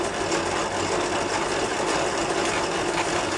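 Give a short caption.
Benchtop drill press switched on with a few clicks.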